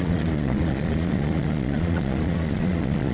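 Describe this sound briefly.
Cabin noise of a Boeing 767-300 at takeoff.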